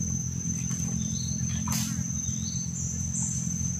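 A cricket-like insect trilling in one unbroken high-pitched tone, with a few short rising chirps, over a steady low hum of outdoor background noise; a faint click about two seconds in.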